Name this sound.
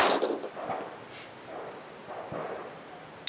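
pistol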